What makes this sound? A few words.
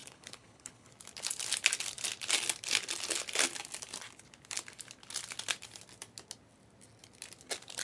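card pack wrapper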